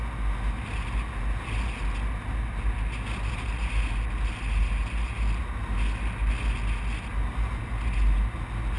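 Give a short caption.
Wind buffeting the microphone of a camera mounted outside a vehicle moving along a highway, mixed with tyre and road noise: a steady rushing rumble with no distinct engine note.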